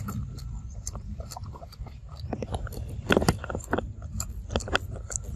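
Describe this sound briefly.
A monkey biting and sucking at a small cardboard milk box held to its mouth.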